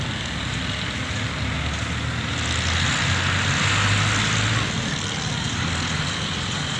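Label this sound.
locomotive horn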